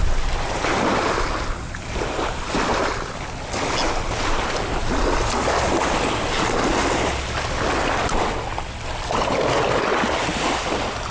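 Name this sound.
waves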